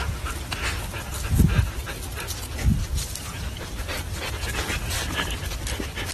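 Dog panting and sniffing with its nose pushed into a mouse hole in dry earth, with a couple of short louder breaths about one and a half and two and a half seconds in.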